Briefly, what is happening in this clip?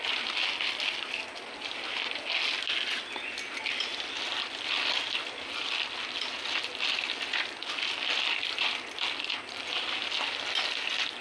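Hands squishing and mixing shredded colocasia leaves with a wet flour and spice mix in a steel bowl: soft, irregular wet crackling with small clicks.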